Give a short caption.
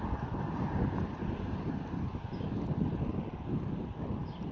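Wind rushing over the microphone of a handlebar-mounted camera on a moving bicycle: a steady rushing noise with an uneven low flutter.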